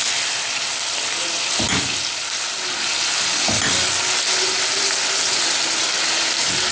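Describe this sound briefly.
Minced beef and onions sizzling in oil in a stainless steel frying pan while being stirred with a spatula.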